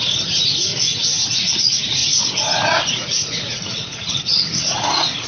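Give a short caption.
A large flock of budgerigars chattering and twittering without a break, with a few short, louder, lower calls scattered through.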